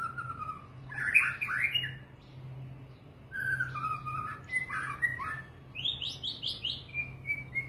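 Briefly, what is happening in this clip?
White-rumped shama singing in separate short phrases of clear gliding whistles and quick notes, with short pauses between them, over a steady low hum.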